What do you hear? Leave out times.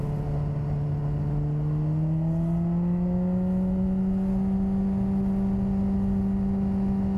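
Honda CBR600RR inline-four sport bike engine with a Two Brothers aftermarket exhaust, under way at steady throttle with wind rush on the helmet camera.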